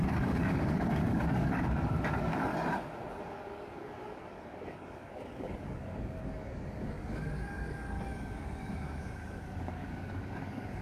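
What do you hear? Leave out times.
Articulated tram passing close on street track.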